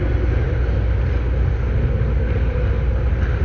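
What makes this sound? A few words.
horn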